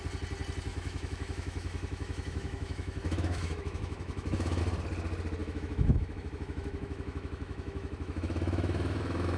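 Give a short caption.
Yamaha Big Bear ATV's single-cylinder four-stroke engine running steadily as the machine is ridden, now on a new aftermarket carburetor after sitting for years.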